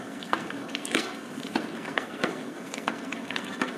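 Water sloshing inside a plastic film developing tank as it is rotated and inverted by hand for agitation, with light knocks and clicks of the tank in the hands, about one or two a second.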